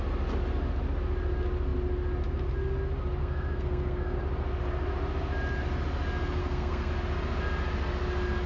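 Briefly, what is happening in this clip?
Marine Travelift 50 BMII boat hoist running steadily, its engine and hydraulics making a constant rumble with a hum.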